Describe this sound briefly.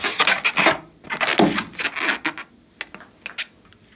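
Hands rubbing and squeezing a filled rubber balloon: crackly rubbing and scraping of the rubber in two long spells.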